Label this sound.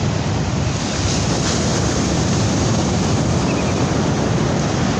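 ocean waves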